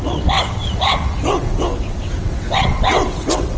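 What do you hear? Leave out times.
Dog barking repeatedly, often two or three barks at a time, over a low steady rumble.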